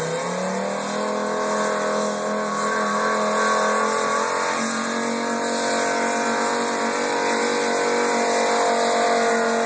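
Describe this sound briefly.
Pulling truck's engine at full throttle, dragging a weight-transfer sled.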